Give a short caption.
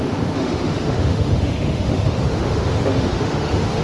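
Muddy floodwater rushing, steady and loud.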